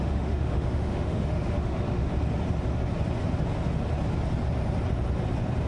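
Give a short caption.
Semi truck's diesel engine running with a steady low drone that does not change.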